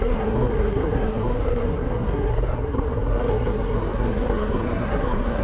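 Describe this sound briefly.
BMW G310 GS motorcycle's single-cylinder engine running steadily while riding at town speed, with a dense low rumble underneath.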